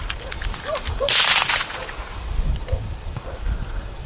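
A single distant gunshot about a second in, its report trailing off briefly. At a retriever trial this is the shot fired from the field as a mark is thrown for the dog.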